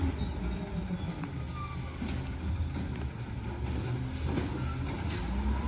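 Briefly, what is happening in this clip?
Natural-gas engine of a 2011 Peterbilt 320 automated side-loader garbage truck revving hard several times, pitch rising and falling with each surge as the lift arm works, with a few sharp knocks from the cart being handled.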